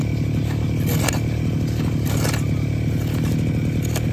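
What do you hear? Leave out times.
Short scrapes of a small hand hoe (homi) digging and raking dry, stony soil around a sweet potato, four or five strokes. Under them runs the steady drone of an engine.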